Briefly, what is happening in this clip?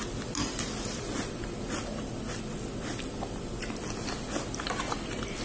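A person quietly chewing a mouthful of oatmeal with nuts.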